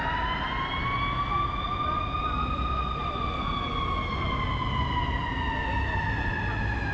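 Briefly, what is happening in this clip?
Emergency vehicle siren sounding a slow wail over city street traffic.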